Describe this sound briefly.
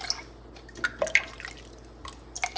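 Lukewarm boiled milk being scooped with a metal measuring cup from a steel pot and poured into a plastic yogurt tub: irregular splashes and drips, scoop after scoop.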